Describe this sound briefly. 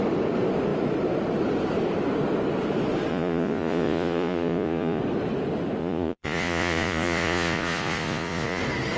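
New York City Subway trains running through stations, heard in three stretches cut together: the rumble and clatter of steel wheels on rails.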